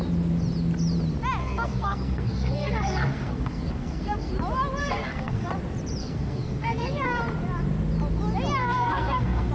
中城國小, Yuli Township - A group of children
A group of children in the playground, Traffic Sound, Birdsong
Zoom H2n MS +XY